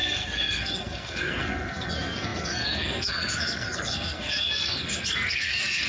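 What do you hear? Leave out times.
Small songbirds chirping and calling faintly, many short chirps overlapping one another.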